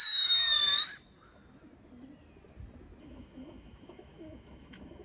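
A loud, high whistle lasting about a second, right at the start. Then faint pigeon cooing.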